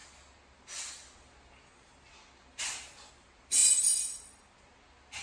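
A lifter's forceful breaths during dumbbell floor flies, a short hissing exhale roughly every a half to one and a half seconds in time with the reps, the loudest about three and a half seconds in.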